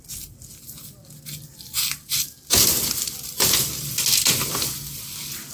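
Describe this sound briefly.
Leafy tree branches rustling, swishing and snapping as they are pulled down and hacked off with a machete, in a string of uneven swishes and cracks.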